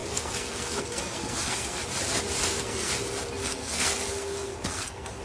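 Rustling and shuffling in dry fallen leaves as people move about, an irregular crackly rustle with a faint steady hum beneath it.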